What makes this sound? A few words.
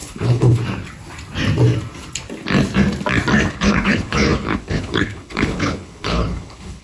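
pig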